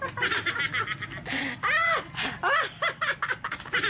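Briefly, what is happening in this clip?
A group of young people laughing together in rapid, overlapping bursts, some high-pitched.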